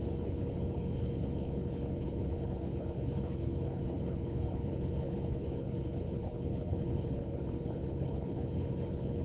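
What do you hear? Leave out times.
Cessna 175's piston engine and propeller droning steadily in cruise flight, heard inside the cockpit, with an even pitch throughout.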